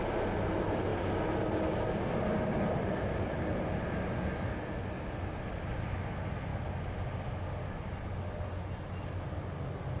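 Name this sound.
vehicle horn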